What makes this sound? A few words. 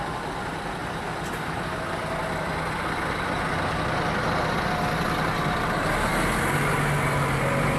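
bus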